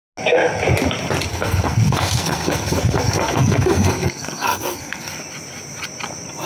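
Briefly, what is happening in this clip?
A man talking in short phrases, with a steady high-pitched hiss behind him.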